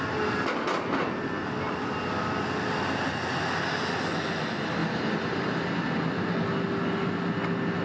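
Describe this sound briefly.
Doosan DX480LC high-reach demolition excavator running as its demolition arm is worked.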